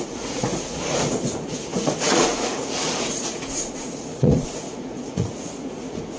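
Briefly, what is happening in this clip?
Large flat-pack cardboard box being tipped and shuffled along the floor: cardboard scraping and rubbing.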